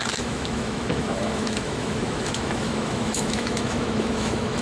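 A steady low hum inside a van's cabin, with a short rustle about a quarter second in and a few light clicks and ticks, the sharpest about a second in and just past the three-second mark.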